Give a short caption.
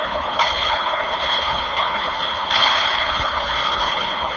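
Ice hockey play heard across an indoor rink.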